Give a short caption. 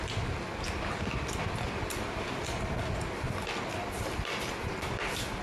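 Mouth sounds of a person eating: irregular soft clicks and smacks of chewing over a steady low background noise.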